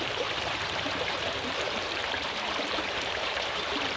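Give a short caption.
Running water rushing steadily.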